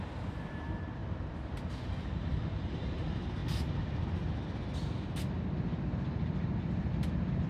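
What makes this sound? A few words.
locomotive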